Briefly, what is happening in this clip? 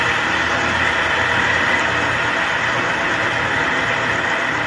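Small plastic-bladed desk fans running: a steady whir of motor and blades with some low buffeting thumps.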